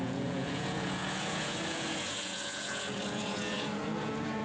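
Autocross race car's engine running hard at high revs as it accelerates along a dirt track, its pitch shifting with throttle and gear changes, with a hiss over the middle of the run.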